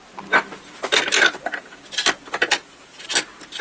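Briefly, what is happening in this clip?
Irregular small clicks, taps and scrapes of a screwdriver, screws and metal parts being handled and tightened in a cut-off saw's metal handle housing while the switch and wiring are fitted.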